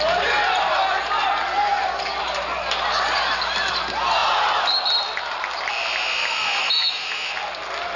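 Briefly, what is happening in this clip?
Basketball game in a gym: the crowd and players talk and call out indistinctly throughout, over a basketball being dribbled on the hardwood court.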